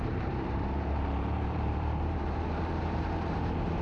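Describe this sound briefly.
Car engine running under way, with road noise; the engine note rises and falls with the throttle and gear changes.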